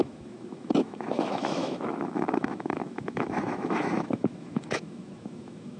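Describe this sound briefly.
Handling noise: rustling and scraping with a few sharp clicks.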